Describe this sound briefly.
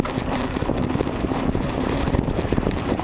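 Wind buffeting the microphone of a bicycle-mounted camera while riding, mixed with road and traffic noise.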